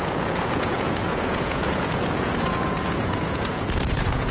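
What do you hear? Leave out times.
Close-range explosion at a burning warehouse.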